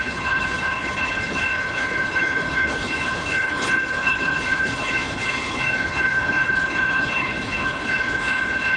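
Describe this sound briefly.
Freight train boxcars rolling past with steady wheel rumble and clatter on the rails, over a continuous high ringing tone from the grade-crossing warning bell.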